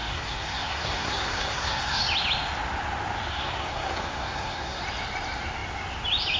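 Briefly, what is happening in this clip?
Woodland birds singing.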